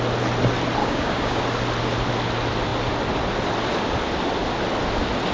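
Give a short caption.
River whitewater rushing and breaking steadily around an open canoe that is holding its place surfing a standing wave in a rapid.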